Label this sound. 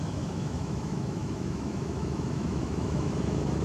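traffic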